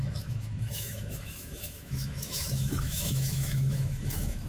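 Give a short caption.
Dry leaves and grass rustling and scraping as they are stepped through and brushed against, with a few sharp snaps of twigs.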